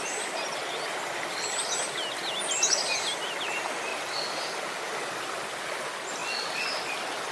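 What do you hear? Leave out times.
Steady rushing of running water.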